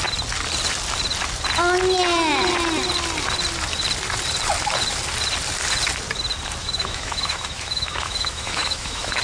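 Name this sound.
animal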